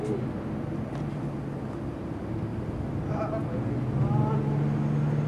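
A vehicle engine running steadily at idle, a low even hum that grows a little louder in the second half, with faint voices in the middle.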